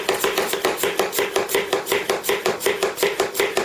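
Hand vacuum pump on the lid of a marinating container being pumped in fast, even strokes, about four a second, drawing a vacuum over the meat and marinade.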